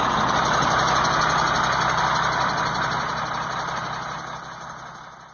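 Truck's diesel engine idling steadily, fading out over the last couple of seconds.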